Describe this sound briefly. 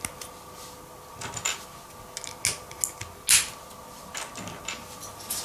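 Green plastic K'nex rods being pushed and snapped into a blue K'nex connector: a scatter of small plastic clicks.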